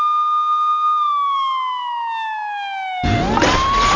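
Ambulance siren wailing: a high tone held for about a second, then sliding steadily down for about two seconds. Near the end it sweeps back up as a rumbling background sound comes in.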